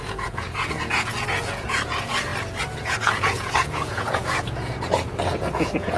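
A bullmastiff puppy and an adult bullmastiff play-fighting: a quick run of short dog sounds with panting, busiest in the middle.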